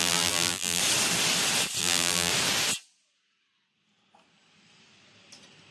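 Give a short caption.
Fiber laser tube cutter cutting square steel tube: the assist gas jet at the cutting head hisses loudly in long runs that stop and start several times as the head moves between cuts. Afterwards it goes much quieter.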